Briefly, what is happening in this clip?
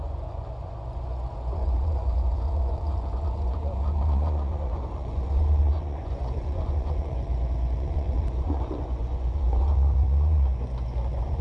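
Off-road rock crawler's engine running at low revs, with repeated surges of throttle as it crawls over rock ledges. A thin steady whine runs under it for much of the time.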